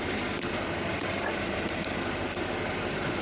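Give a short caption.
Boat motor running steadily under way, with water and wind noise and a few sharp knocks.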